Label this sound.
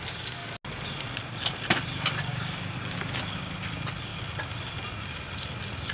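rooster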